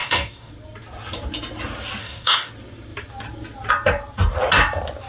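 Several sharp metal clinks and knocks as a Honda Z50 exhaust pipe and its mounting bolt are worked by hand into place against the engine, with a soft rustle of handling between them.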